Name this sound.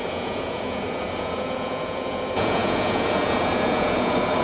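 jet engine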